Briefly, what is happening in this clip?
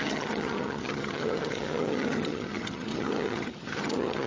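2021 Scott Spark 970 full-suspension mountain bike riding down a dirt trail: a steady rush of tyre and wind noise, broken by frequent clattering knocks as the bike goes over bumps.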